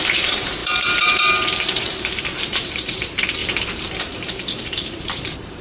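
Indian mackerel sizzling in hot oil in a cast-iron wok as a metal slotted spatula lifts it out. About half a second in there are several sharp, ringing clinks of metal on metal, and a few lighter ticks follow. The sizzle dies away near the end.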